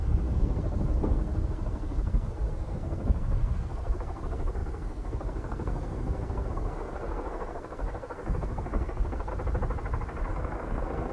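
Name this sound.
helicopter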